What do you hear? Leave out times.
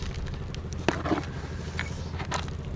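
Potting soil rustling and crackling as it is sprinkled into a flowerpot and pressed down around the plants by gloved hands, in short scattered bursts.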